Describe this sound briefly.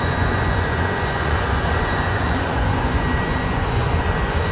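Steady mechanical drone of a large workshop's background machinery, low rumble with a thin constant high whine over it.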